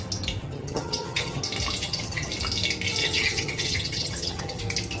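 Ghee sizzling and crackling as it melts into hot oil in a steel kadhai, the crackle growing denser after about a second and a half. A steel spoon knocks once against the pan about a second in.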